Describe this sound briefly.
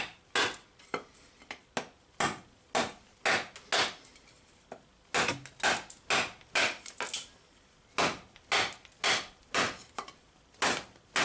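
Glock 78 field knife's spring-steel blade chopping into a stick of very hard, dried-out wood.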